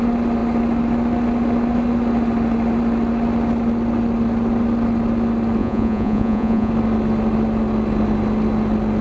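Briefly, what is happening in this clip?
Kubota M7 tractor's diesel engine and drivetrain running steadily, heard from underneath at the front axle.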